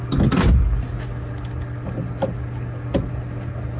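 Handling noise from hands working the wiring inside an open inverter cabinet: a loud knock or rustle about half a second in, then a few faint clicks, over a steady low hum.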